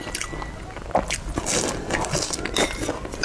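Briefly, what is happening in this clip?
Close-miked chewing and crunching of crisp fried food soaked in soup, with wet mouth sounds and many small crackles.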